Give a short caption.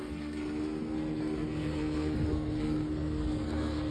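Motorboat engine running steadily underway, a constant-pitched hum over a low rumble, with a hiss of wind and water.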